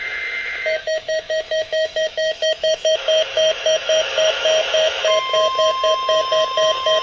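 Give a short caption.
NOAA weather alert radio going off for the Required Weekly Test.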